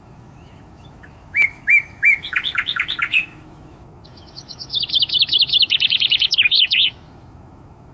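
A small songbird singing two short songs, each a few separate notes running into a rapid trill; the first starts about one and a half seconds in, the second about four and a half seconds in.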